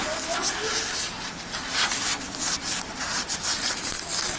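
A cloth shop towel rubbing over a fuel injector body: faint scratchy wiping with small handling ticks, and one sharp click about four seconds in.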